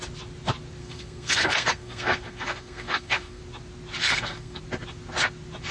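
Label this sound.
paper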